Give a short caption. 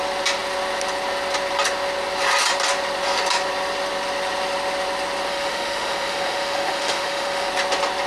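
Slide projector running with a steady motor-and-fan hum, broken by short clusters of mechanical clicks and clacks, roughly six of them at irregular intervals, as the slides are changed.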